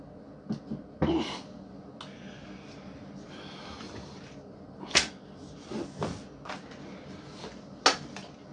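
Handling noise from a padded fabric Ravin crossbow soft case being moved about and lifted up by its strap: scattered knocks and sharp clicks with some rustling, the sharpest clicks about four and a half seconds in and near the end.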